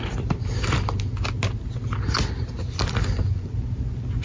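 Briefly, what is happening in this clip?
Plastic clicks and rustling as a Blu-ray case is handled and a disc is lifted off its stacked hub.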